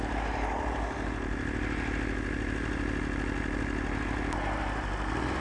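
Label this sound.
motorcycle engine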